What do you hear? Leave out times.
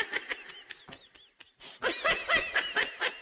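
A person laughing hard.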